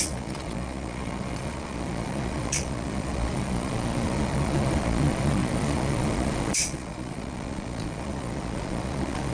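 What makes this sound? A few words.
nail nippers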